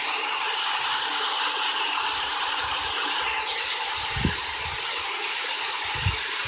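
Chicken, portobello mushrooms and onion sizzling steadily in a square nonstick pan over high heat.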